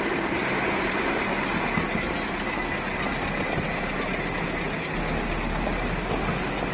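Early motor car's engine idling steadily, with a couple of light ticks about one and a half seconds in.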